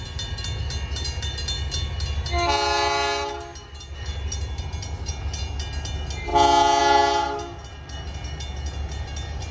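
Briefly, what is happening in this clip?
Diesel locomotive sounding its air horn in a long, long, short, long pattern, the grade-crossing signal, over the steady low rumble of its engine.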